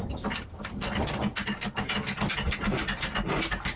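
High-lift jack ratcheting as its handle is pumped: a quick run of metallic clicks and clacks from the climbing mechanism, several a second. The jack is pressing the car's weight down onto the tire sidewall to break the bead off the rim.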